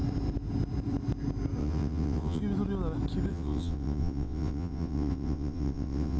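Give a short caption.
Airliner cabin noise on descent: a steady rumble of engines and airflow with a constant low drone and a faint high whine running through it.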